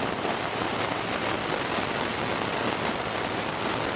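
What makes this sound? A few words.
wind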